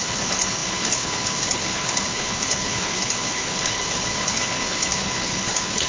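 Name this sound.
computer mouse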